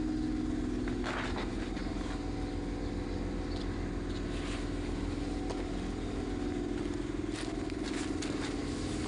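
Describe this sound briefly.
A motor running steadily with a low, even hum, with a few faint clicks over it.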